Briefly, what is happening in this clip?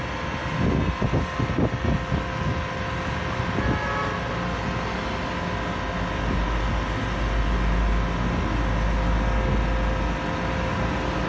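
Hydraulic power unit of a home-built truck tire press running steadily with a humming whine as it drives the hydraulic cylinder.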